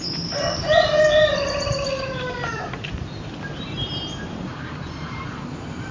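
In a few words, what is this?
rooster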